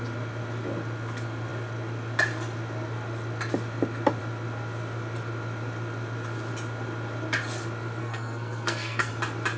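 Scattered light clicks and clinks of small things being handled on a kitchen counter over a steady low hum, with a couple of sharper knocks about three and a half seconds in and a quick run of clicks around nine to ten seconds.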